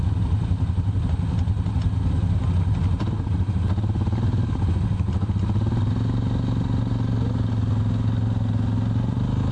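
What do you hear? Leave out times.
Suzuki KingQuad ATV's single-cylinder four-stroke engine running under load in a muddy ditch. It holds a fairly even speed.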